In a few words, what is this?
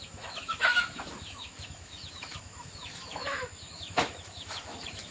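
mortar and pestle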